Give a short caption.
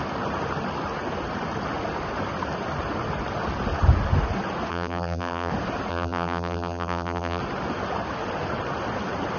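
Shallow stream rushing steadily over rocks in a broad, even splashing wash.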